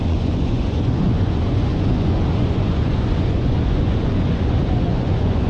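Speedboat under way at speed on open sea: a steady, dense rush of engine and water against the hull, with wind on the microphone.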